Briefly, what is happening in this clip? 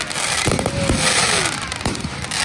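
Fireworks display at close range: about a dozen sharp bangs of aerial shells bursting at irregular intervals, some in quick pairs, with a steady hiss between them.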